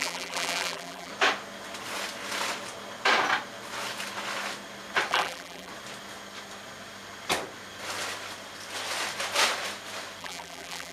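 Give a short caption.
Bosch Logixx washing machine in its inter spin, the drum turning with a steady low hum. Over it come irregular sharp knocks and clatter of pots, dishes and cupboard doors being handled, and these are the loudest sounds.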